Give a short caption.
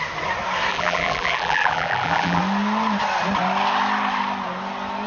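A drift car's engine revving up and down while its tyres squeal and scrub through a slide.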